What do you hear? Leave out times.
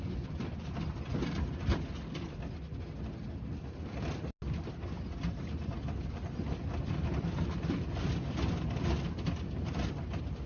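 A car's engine running and a bumpy dirt road heard from inside the cab as it drives: a steady low rumble, with scattered knocks and rattles from the body over the ruts.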